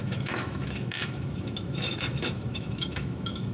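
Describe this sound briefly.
Small plastic model-kit parts on their sprues clicking and rattling as hands sort and turn them over on a tabletop.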